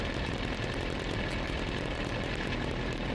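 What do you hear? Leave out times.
Motorcycle engines idling steadily.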